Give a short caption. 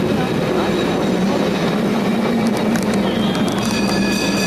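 San Francisco cable car running along its street rails: a steady rumble and clatter from the car and track.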